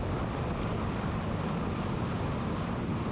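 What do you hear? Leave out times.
Motorcycle being ridden at a steady pace: steady wind rush on the microphone over the engine's even drone.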